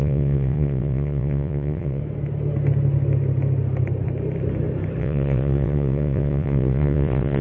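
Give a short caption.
Small underbone motorcycle's engine running while it is ridden along, its pitch rising and falling with the throttle and road speed.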